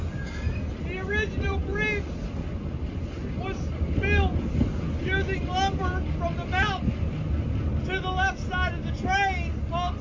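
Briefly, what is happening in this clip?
Wind on the microphone and the low rumble of a train rolling, heard from an open-air car.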